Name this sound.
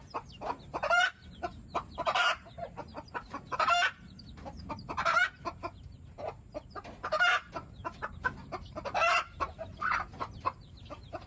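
chicken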